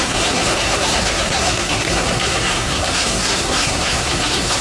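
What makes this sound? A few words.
wood rubbing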